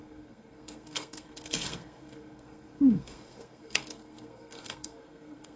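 Scattered light clicks and clinks of small sculpting tools being handled and shifted while a fine-tipped ball tool is searched for, over a faint steady hum. A brief falling vocal sound comes about halfway through.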